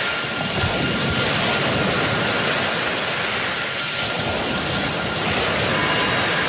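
Dense rushing noise of surf and wind, with a few faint steady high tones held above it.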